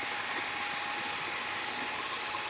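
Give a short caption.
Steady whir of a small electric motor and gearing, with one constant high whine, over the rolling rattle of HO-scale model train wheels on the track.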